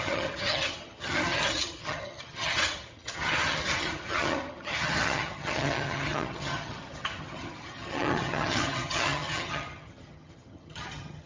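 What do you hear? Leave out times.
Irregular scraping and rubbing strokes: a hand tool scratches guide lines into the mortar bed along an aluminium level laid over ceramic floor tiles, with the level shifting against the tile.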